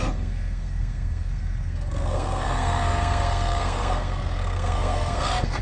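A motor vehicle engine comes up loud about two seconds in, runs for about two seconds and fades away, over a steady low rumble.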